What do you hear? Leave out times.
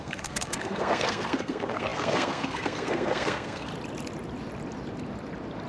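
Seawater splashing and rushing around the bow of a paddled fishing kayak and the fish-finder transducer mounted there.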